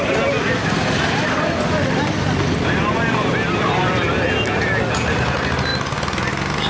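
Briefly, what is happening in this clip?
People talking over the steady hum of a vehicle engine running.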